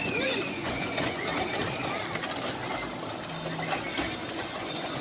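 Small steel kiddie roller coaster train rattling and clacking along its track. A few high, arching squeals come in the first two seconds or so.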